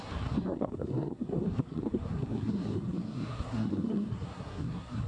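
Wind buffeting the microphone of a camera carried on a moving bicycle: a loud, uneven low rumble, with a few short rattles about half a second in.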